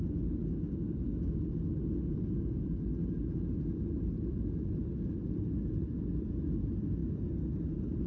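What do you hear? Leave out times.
Cabin noise of a WestJet Boeing 737 on its takeoff run: a loud, steady low rumble of the jet engines and the runway, heard from inside the cabin.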